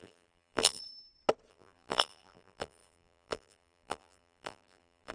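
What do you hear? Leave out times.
Shovel chopping and stabbing through cement being mixed by hand.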